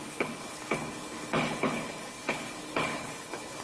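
Chalk tapping on a blackboard while writing: about seven short, faint taps at irregular spacing.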